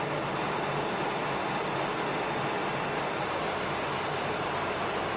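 Loud, steady airliner cabin noise in flight, the hum of the engines under the rush of air, cutting in suddenly just after the start.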